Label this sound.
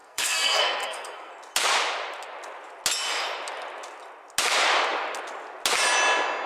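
pistol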